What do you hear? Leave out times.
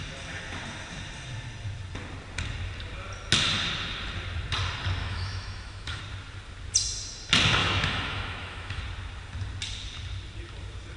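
A volleyball being struck again and again during a rally, each hit a sharp smack that rings on in the hall's echo.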